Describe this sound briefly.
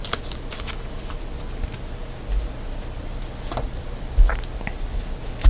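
Football trading cards being handled and set down on a table: scattered light clicks and taps of card stock.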